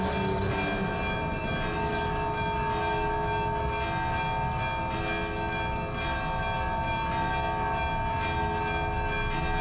hotel continental, almost empty in autumn. morning sounds and bells from the nearby church